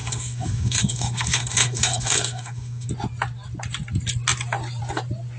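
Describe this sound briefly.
Irregular small clicks and taps as a screwdriver works the screws of an amplifier board's aluminium heat sink and the metal parts are handled, over a steady low hum.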